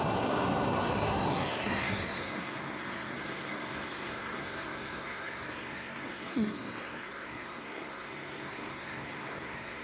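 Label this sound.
torch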